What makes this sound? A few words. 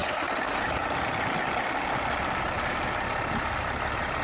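diesel engine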